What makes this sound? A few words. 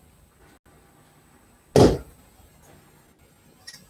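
darts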